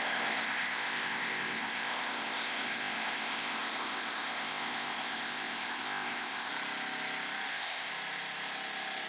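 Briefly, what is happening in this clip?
Electric jigsaw running steadily with a whine as it cuts through plywood.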